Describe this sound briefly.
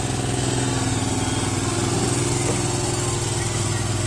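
Wacker Neuson ride-on drum roller's engine running steadily as the roller drives slowly.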